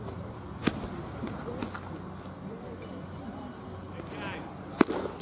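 Two sharp pops of a baseball smacking into a leather glove, a lighter one about half a second in and a much louder one near the end.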